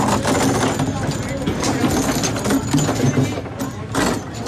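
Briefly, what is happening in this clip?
Foosball match in play.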